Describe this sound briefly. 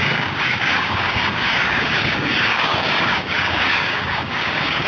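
Duster wiping chalk off a chalkboard.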